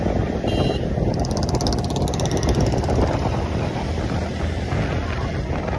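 Motorcycle riding at road speed: steady wind rush on the helmet-mounted microphone over the running engine.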